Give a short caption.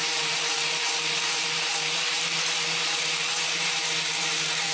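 Power tool grinding rust and buildup off a snowblower's steel auger shaft.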